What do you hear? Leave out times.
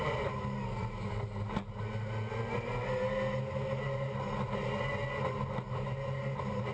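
Mazda RX3's rotary engine, loud inside the stripped race cabin, its revs rising and falling over and over as the car is driven hard through an autocross course.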